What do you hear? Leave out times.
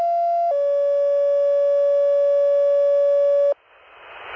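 Fire dispatch two-tone page over a radio: a short burst of static.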